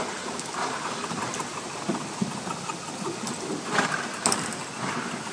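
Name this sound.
horse hooves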